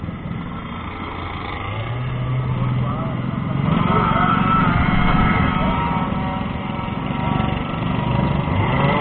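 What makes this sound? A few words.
go-kart engine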